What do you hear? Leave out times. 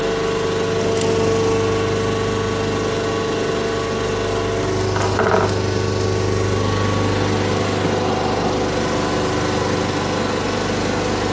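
Arburg injection moulding machine running through a moulding cycle with a steady hum.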